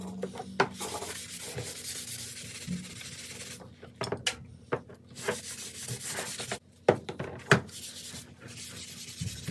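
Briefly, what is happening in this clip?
A cloth rag rubbing tung oil finish onto a hardwood axe handle, in strokes broken by short pauses, with a few light knocks and clicks.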